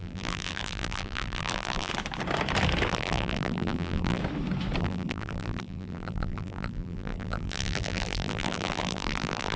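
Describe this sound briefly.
A plastic candy bag crinkling and rustling as it is handled, in several spells of crackly rustling with short quieter gaps between.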